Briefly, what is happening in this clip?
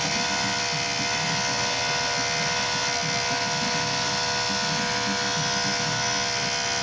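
Electric hair clippers running steadily with an even buzz as they trim a schnauzer's coat.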